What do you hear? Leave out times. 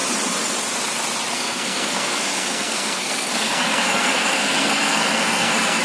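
Truck engine running steadily, driving a truck-mounted hydraulic crane.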